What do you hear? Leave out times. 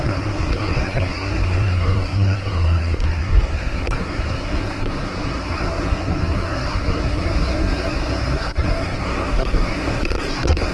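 Motorcycle engine running under way, its pitch rising and falling with the throttle through the curves, over heavy wind and road noise.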